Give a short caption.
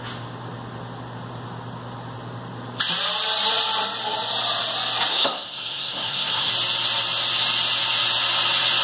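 Plasma cutting torch on a Wright CNC plasma table cutting holes in 4x2 steel tube.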